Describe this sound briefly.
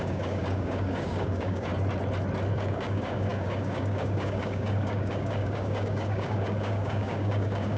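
An early-1900s wooden threshing machine running, driven by an Ardennes draft horse walking a treadmill. It makes a loud, steady mechanical hum with a fast, even rattle.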